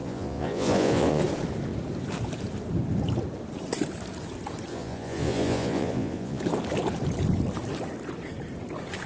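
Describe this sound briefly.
Shallow water swishing and splashing at the shoreline as a hooked fish is pulled through the shallows, with wind buffeting the microphone.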